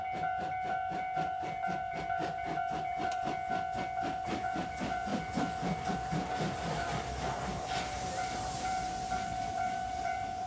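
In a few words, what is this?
steam train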